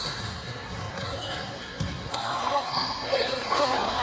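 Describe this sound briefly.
Echoing gym sound of a basketball game in play: indistinct shouts and calls from players and the sideline, a ball bouncing on the hardwood floor, and sneakers squeaking on the court.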